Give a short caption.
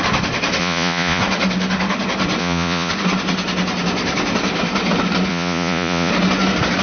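Heritage passenger train on the Paignton & Dartmouth Steam Railway running past, its coaches giving a dense, continuous clatter of wheels on rails.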